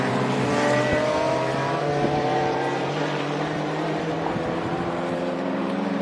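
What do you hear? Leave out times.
Race car engines heard trackside as several cars run through a corner together: a steady, overlapping engine drone.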